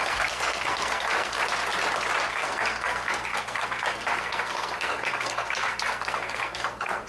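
Audience applauding at the end of a talk: dense clapping that thins and fades out near the end.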